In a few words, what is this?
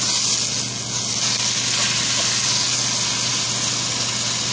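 frying steak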